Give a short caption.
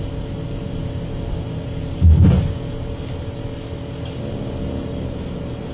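Steady low room hum from a live-stream camera's microphone.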